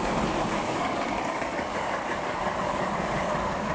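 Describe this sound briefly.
A steam locomotive running light with its tender passes close by.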